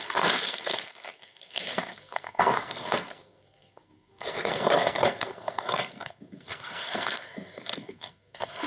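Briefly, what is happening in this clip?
Packaging of a box of chocolates being torn open and crinkled by hand, in irregular bursts with short pauses between them.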